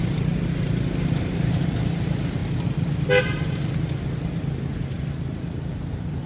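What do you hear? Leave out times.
Steady low hum of a running motor vehicle engine.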